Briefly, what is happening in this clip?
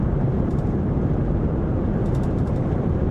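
Heavy goods lorry driving at speed: steady engine, tyre and road noise.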